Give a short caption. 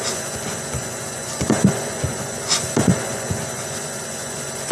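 Computer mouse clicking.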